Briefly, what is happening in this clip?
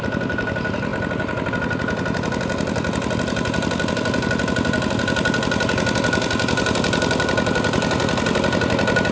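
Kubota walk-behind (two-wheel) tractor's single-cylinder diesel engine chugging steadily under plowing load, with a steady high whine over it. It grows louder as the tractor comes closer.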